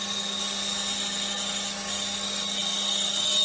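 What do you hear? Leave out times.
Bandsaw running with a steady hum while its blade cuts a curve through a thick wooden slab; a higher whine swells and fades repeatedly as the blade works through the wood.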